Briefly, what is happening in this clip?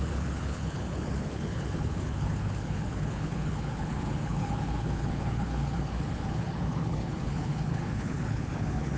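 White water of a small cascade on a spring creek rushing steadily, over a low, even rumble.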